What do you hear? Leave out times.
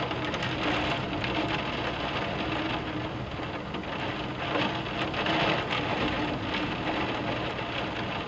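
Tropical-storm rain and wind sound as a steady hiss of wind-driven rain and tossing leaves.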